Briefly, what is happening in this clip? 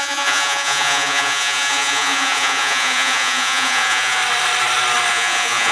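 Milwaukee M12 FUEL oscillating multi-tool, speed turned up, cutting off a metal tab on a steel post.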